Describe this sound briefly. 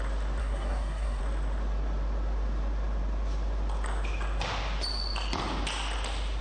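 Table tennis ball clicking off paddles and table in rallies.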